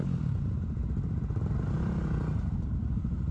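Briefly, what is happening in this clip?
Single-cylinder dual-sport motorcycle engine running steadily under way.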